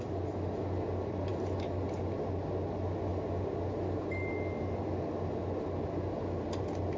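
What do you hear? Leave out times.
Steady low machine hum in a small room.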